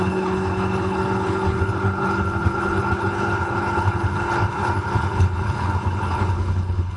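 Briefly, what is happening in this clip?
Renault Clio Cup race car's turbocharged four-cylinder engine heard from inside the cockpit, running hard at steady revs.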